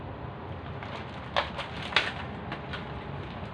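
A few sharp clicks from small objects being handled on a kitchen counter, the loudest about two seconds in, over a steady low background hiss.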